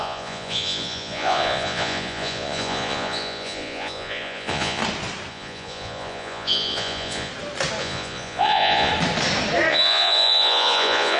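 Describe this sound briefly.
Futsal ball being kicked and bouncing on a hardwood gym floor in irregular sharp knocks, with players' shouts, all echoing in a large gymnasium.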